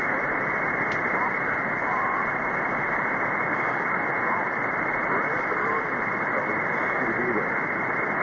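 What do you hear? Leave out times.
SDRplay RSPduo receiver audio in lower-sideband mode on the 160-metre ham band: steady static hiss, cut off sharply above about 2 kHz by the sideband filter, with a weak ham operator's voice buried in the noise.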